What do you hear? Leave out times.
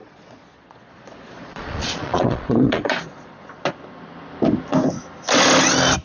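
Cordless impact driver running in short bursts as it backs screws out of the plastic engine cover of a Stihl backpack blower.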